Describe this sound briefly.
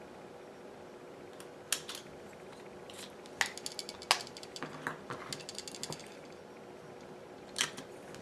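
Small repair tools, a plastic spudger and tweezers, tapping, clicking and scraping against a smartphone's plastic frame and internal parts. Scattered sharp clicks come throughout.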